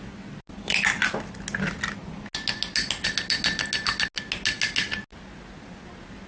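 A wooden spoon beating an egg in a small glass bowl, making a fast, even run of clinks against the glass, about eight a second, with a faint ringing from the bowl. A few louder scrapes and clinks of utensil on glass come before it.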